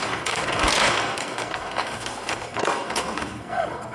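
A large sheet of paper rustling and crinkling as it is handled and hung up, in irregular crackles with the loudest about a second in.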